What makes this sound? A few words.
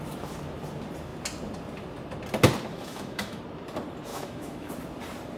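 food containers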